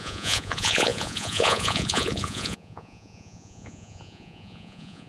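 Loud rustling and knocking as a small bass is handled over a fishing boat. After an abrupt cut about two and a half seconds in, it turns to faint water lapping at the hull with a few light ticks.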